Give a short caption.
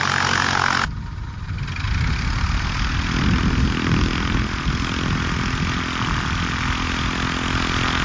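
Piper Super Cub light aircraft's piston engine and propeller running on the ground, steady and loud.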